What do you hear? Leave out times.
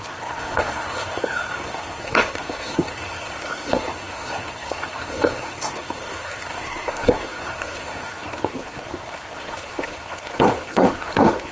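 Fresh ginger root being smashed on a wooden cutting board with the butt of a knife handle.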